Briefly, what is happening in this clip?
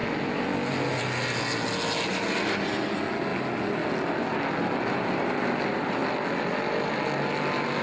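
Street stock race cars' engines running at race speed on a short oval, several engines overlapping and rising and falling in pitch as the cars pass.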